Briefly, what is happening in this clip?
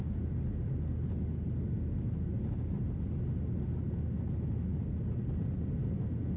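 Boeing 737-800's CFM56-7B turbofan engines at takeoff power, heard inside the cabin over the wing through the takeoff roll, liftoff and initial climb: a loud, steady noise of engines and rushing air, heaviest in the low end, with no marked change in level.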